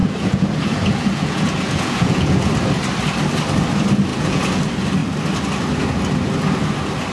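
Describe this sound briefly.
Heavy rain pouring steadily during a thunderstorm.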